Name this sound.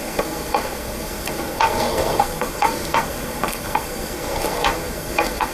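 hand tool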